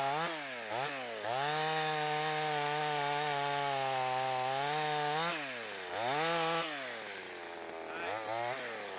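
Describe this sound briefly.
Jon Cutter G2500 25.4 cc two-stroke top-handle chainsaw cutting through a seasoned oak limb at high revs. The engine note dips and picks back up several times through the cut.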